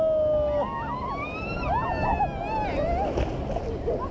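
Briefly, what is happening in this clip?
Surf washing and foaming around the camera, with wind on the microphone.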